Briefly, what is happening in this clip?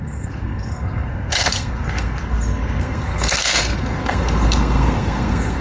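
Hand-operated chain block being worked to tension a chain and steel cable around a tree stump, with faint clinks.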